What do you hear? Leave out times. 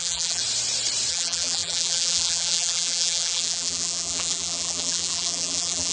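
Marinated Korean beef short ribs sizzling on a hot electric grill plate.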